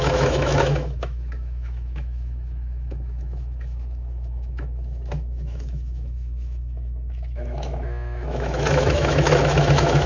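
Singer Heavy Duty sewing machine stitching through climbing rope in two runs: a short run at the start, a pause with small clicks as the rope is handled, then a second run that begins with a few slow stitches and speeds up near the end.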